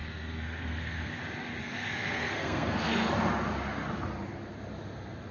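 A vehicle passing by: its noise swells to a peak about three seconds in, then fades away.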